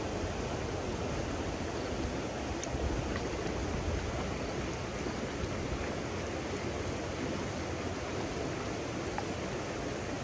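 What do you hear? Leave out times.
Steady rush of a river flowing over stones, with a few faint small clicks.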